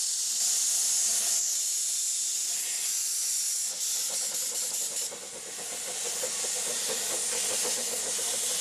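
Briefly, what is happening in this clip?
Steam steam locomotive, a double Fairlie, hissing loudly and steadily as it vents steam from its open cylinder drain cocks while moving off.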